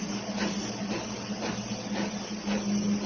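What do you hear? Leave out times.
Autoprint sheet-fed offset printing press running steadily: a constant hum and hiss with regular, even clicking of the machine.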